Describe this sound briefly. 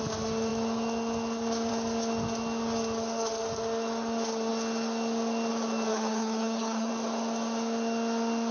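Corded electric string trimmer running with a steady motor whine.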